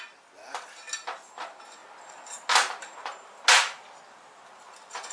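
Steel aerator parts clinking and clanking as a hub unit is handled and slid onto the steel tine shaft: a run of sharp metal knocks, the two loudest about two and a half and three and a half seconds in, then a short scraping rattle near the end.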